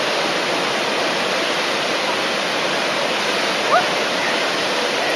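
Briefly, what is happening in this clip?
The Eisbach's standing river wave: fast whitewater rushing steadily over the weir.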